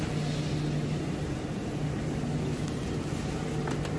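Steady low hum of a supermarket refrigerated display case, with a few short clicks or rustles near the end.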